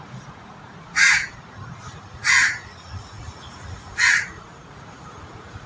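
A crow cawing three times, the caws short and spaced a second or more apart.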